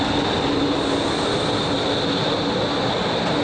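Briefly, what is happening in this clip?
Berlin U-Bahn class IK electric train pulling out of the station.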